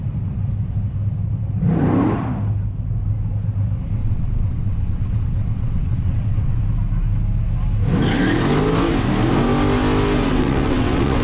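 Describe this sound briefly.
A 700 hp naturally aspirated Pontiac Beaumont doing a burnout.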